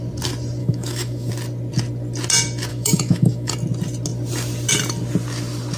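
Metal spoon clinking and scraping against a foil-covered plate of cucumber slices: scattered clicks, the sharpest a ringing clink about two and a half seconds in, with a cluster just after. A steady low hum lies underneath.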